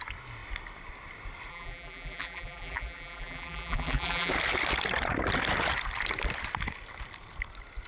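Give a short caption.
Shallow sea surf lapping and gurgling around a camera held at the waterline.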